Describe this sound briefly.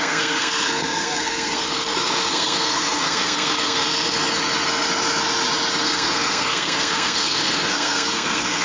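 Clear plastic heat-shrink film crinkling and rustling as a remote control is worked into the bag.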